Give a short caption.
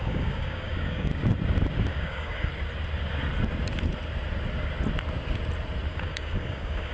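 Wind buffeting the microphone in uneven gusts, with a steady low rumble underneath.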